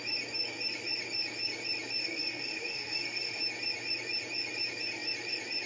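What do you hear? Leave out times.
Frigidaire top-load washer running with a steady high, warbling squeal over a low hum.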